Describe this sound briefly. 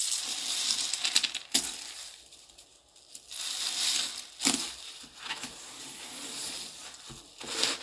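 Wet smiley-face scrub sponge rubbed and squeezed against a sink basin, working cleaning powder into a foamy paste: gritty scrubbing and squishing in bursts with brief pauses.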